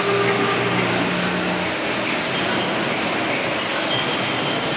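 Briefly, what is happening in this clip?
Steady mechanical din of a row of CNC machines with automatic gantry loaders running, with low motor hums that come and go.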